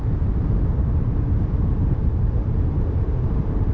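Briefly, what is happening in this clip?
Jeep Trailhawk SUV driving along a road: a steady low rumble of tyres, engine and wind on the camera microphone, with a faint hum that comes and goes.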